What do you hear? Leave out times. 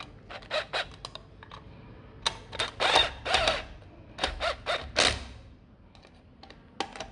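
Cordless drill-driver with a screwdriver bit driving the screws of a plastic wall plate, its motor running in bursts.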